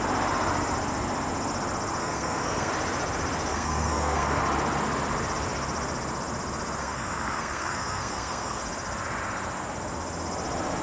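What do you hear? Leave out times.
A steady high-pitched chorus of insects chirping with a fast even pulse, over the low hum of a Boeing 737-800's CFM56 jet engines at low power as it slows and taxis. The hum swells and fades a few times.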